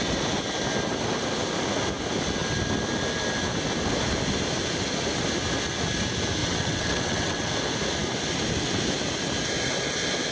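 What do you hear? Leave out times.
Zip line trolley running down the steel cable.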